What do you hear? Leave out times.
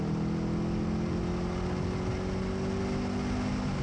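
A 2015 Camaro 1LE's 6.2-litre V8 heard from inside the cabin at track speed, over steady wind and tyre noise.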